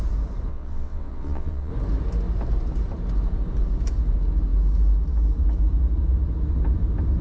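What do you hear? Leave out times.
Car driving on the road: a steady, loud low rumble of engine and tyres, with a few scattered light clicks and ticks.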